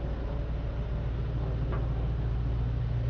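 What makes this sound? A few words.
vehicle engine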